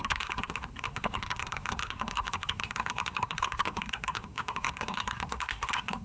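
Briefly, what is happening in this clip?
Typing on a TM680 hot-swap mechanical keyboard fitted with lubed Gateron milky yellow linear switches.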